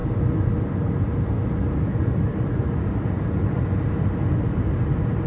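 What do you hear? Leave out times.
Jet airliner cabin noise on descent, heard at a window seat: a steady low rumble of the engines and rushing air, with a faint steady hum above it.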